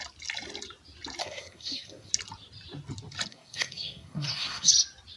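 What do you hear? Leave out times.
Liquid spray mix pouring from a knapsack sprayer tank into another sprayer's tank through its filter basket.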